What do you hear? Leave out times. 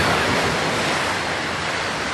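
Ocean surf.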